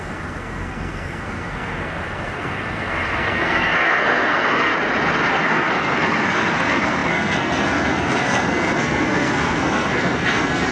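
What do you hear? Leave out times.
Airbus A330-303 airliner's two General Electric CF6-80E1 turbofans at takeoff thrust, a steady jet noise building as the aircraft rolls down the runway and lifts off.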